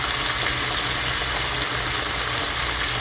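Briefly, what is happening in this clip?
Strips of bacon sizzling and crackling in a nonstick frying pan over medium heat, a steady dense hiss full of fine pops as the fat renders.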